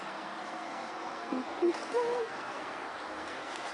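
A bird from a nearby aviary gives a few short, low hooting calls about halfway through, each a little higher than the last, over a steady outdoor background hiss.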